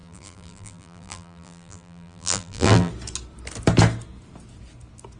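Small metal jump rings clinking and pliers clicking as chainmaille rings are closed and handled on a work mat. A few louder knocks come about two and a half, three and four seconds in, some with a dull thud.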